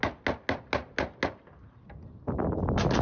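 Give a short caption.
Slater's hammer tapping a nail home through a round-cut roofing slate: a quick run of about ten sharp taps.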